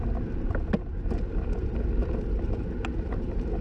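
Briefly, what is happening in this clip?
Riding noise from a recumbent trike rolling along paved streets: a steady low rumble of tyres on the road.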